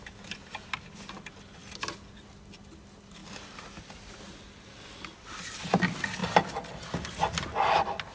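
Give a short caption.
Gloved hands working on plastic parts in a car engine bay: irregular clicks, knocks and rustling as wiring connectors and a plastic air duct are handled, over a faint steady hum.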